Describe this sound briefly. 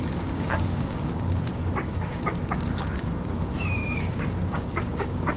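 Mallards feeding on popcorn in grass: quick clicks and crunches of bills picking and snapping up the kernels, with duck calls now and then.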